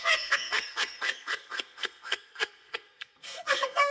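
Laughter in quick, high-pitched bursts, about four a second. It eases off past the middle and picks up again near the end.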